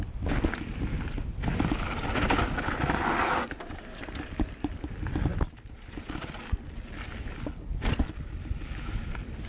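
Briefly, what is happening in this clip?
Mountain bike riding down a rough dirt singletrack: tyres rolling and crunching over dirt and stones, the bike rattling and knocking over bumps, with wind rumbling on the microphone.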